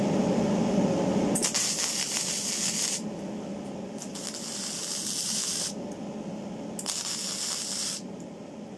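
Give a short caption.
Electric arc welding on steel scroll parts.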